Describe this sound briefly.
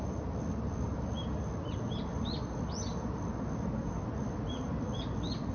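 Birds chirping on and off in short high notes.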